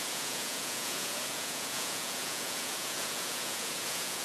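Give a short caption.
Water spray jets of a Sino Star C7 brush car wash machine spraying a car, a steady, even hiss.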